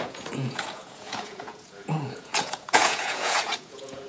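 Eating sounds: chewing and mouth noises while paper food packaging is handled, with a louder rustle lasting about a second from about two and a half seconds in.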